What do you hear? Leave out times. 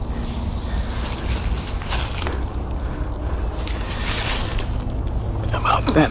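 Footsteps crunching through dry dead leaves, with the rustle and scrape of a hammock tree strap being wrapped around a trunk: scattered crackles over a low steady rumble.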